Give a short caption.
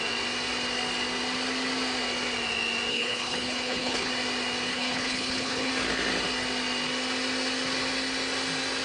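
Hand-held electric mixer beating butter and icing sugar for cream cheese frosting.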